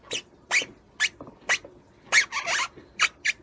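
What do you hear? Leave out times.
Felt-tip marker squeaking as it is drawn across an inflated rubber balloon: a series of about eight short, high squeaks.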